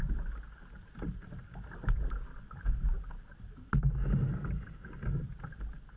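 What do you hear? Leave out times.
Canoe paddling: a paddle dipping and pulling through creek water with splashing, irregular sharp knocks of the paddle against the canoe's hull, and low rumbling surges.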